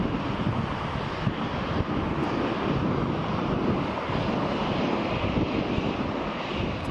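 Jet airliner engines running at taxi power: a steady rumble and hiss, with wind gusting on the microphone in the low end.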